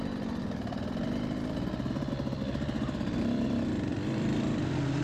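Two-stroke 300 cc TPI enduro motorcycle engine running at low revs, its pitch wavering slightly and rising a little about three seconds in.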